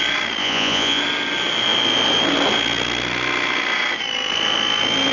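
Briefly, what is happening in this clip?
RC aircraft motor and propeller running under power in flight, heard close up from the airframe: a steady high whine that dips briefly in pitch a few times as the throttle changes.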